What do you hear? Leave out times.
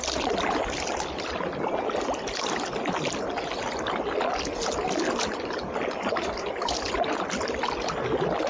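Double-bladed kayak paddle strokes.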